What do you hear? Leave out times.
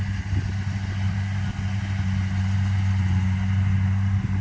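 Kubota DC70 rice combine harvester's diesel engine running steadily while cutting rice, an even low drone heard from across the field.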